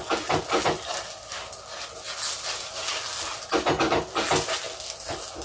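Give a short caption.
Hands patting and pressing a folded square of fat-filled msemen dough flat on a hot greased cast-iron griddle.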